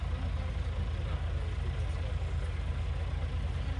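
A vehicle engine idling with a steady low rumble.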